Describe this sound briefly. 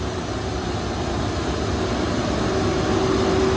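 EF81 electric locomotive standing with a steady hum.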